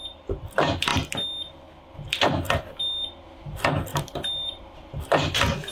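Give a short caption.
Battery spot welder welding nickel strips onto NiCd/NiMH cells.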